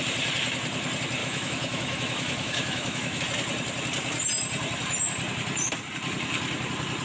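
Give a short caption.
Concrete mixer's engine running steadily while the drum turns, mixing wet concrete.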